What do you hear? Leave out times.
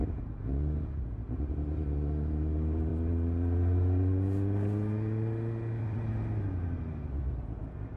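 Suzuki GSR750's inline-four engine through a Fuel stainless round micro exhaust with the dB-killer fitted, revs rising and falling over and over as the throttle is opened and shut at low speed. The revs hold steady for a while late on.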